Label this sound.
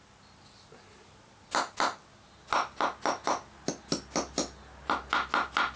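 rapping bar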